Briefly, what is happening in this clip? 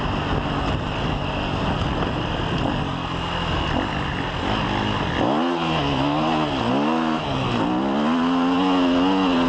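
KTM EXC 250 F's single-cylinder four-stroke engine under way off-road, its revs climbing and dropping back again and again as the bike accelerates and slows along the trail.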